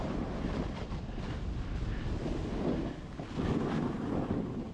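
Wind buffeting a moving action camera's microphone, mixed with a snowboard sliding and scraping over tracked snow. It grows louder for about a second, about three and a half seconds in, as the board banks into a turn.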